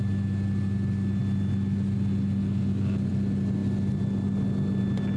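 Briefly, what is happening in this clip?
Cabin drone of an ATR 42-600's turboprop engines and propellers in flight, heard from a window seat: a steady deep hum with a thin, fainter high whine on top.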